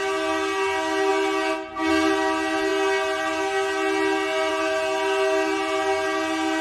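Hadley Bully air horn used as an ice-hockey goal horn, sounding one long steady blast that cuts out briefly about one and a half seconds in and then blows on again.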